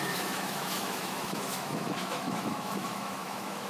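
Shop-house kitchen noise: a steady hum with a few sharp clatters of utensils and dishes, most of them between about a second and a half and three seconds in.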